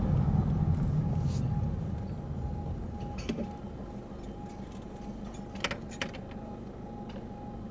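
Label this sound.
vehicle, crossing alarm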